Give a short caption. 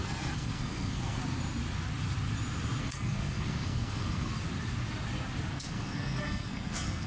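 Steady rumble of street traffic.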